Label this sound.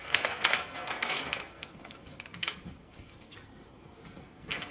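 plastic sheet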